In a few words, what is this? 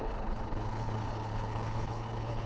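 kart engine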